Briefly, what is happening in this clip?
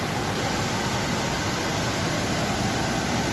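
Steady background hum and hiss of machinery, even throughout, with a couple of faint steady tones running under it.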